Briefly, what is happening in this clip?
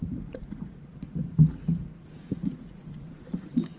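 Scattered knocks and clicks of gear being handled on a fishing kayak, over a low rumble of wind and water.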